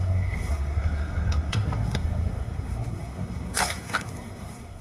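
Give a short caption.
Scattered light plastic clicks as a screwdriver pries a wiring-harness clip off a car's plastic air-filter housing.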